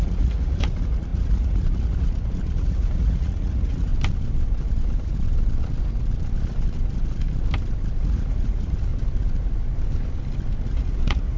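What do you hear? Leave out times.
Steady low rumble of a truck driving on a snow-covered highway, heard from inside the cab.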